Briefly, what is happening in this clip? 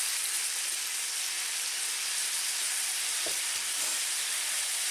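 Beef cubes, mushrooms and green peppers sizzling steadily in a hot nonstick frying pan, stirred with a silicone spatula, with a few light taps of the spatula against the pan.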